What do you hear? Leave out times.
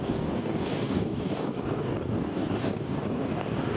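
Steady wind rush on the microphone mixed with the road and engine noise of a moving vehicle, loud and unbroken throughout.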